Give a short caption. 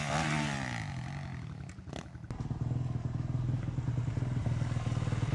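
Motocross bike engine revving up and down as the bike is ridden around a dirt track.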